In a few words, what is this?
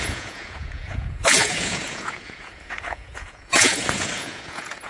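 rifle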